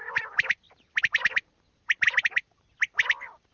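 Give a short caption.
Common quail calling.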